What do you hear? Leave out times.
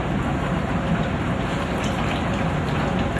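A thin stream of liquid from an olive press pouring out of a pipe into a plastic bucket and a tiled basin, splashing steadily.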